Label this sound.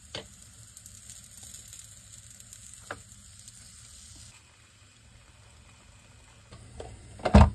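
batter sizzling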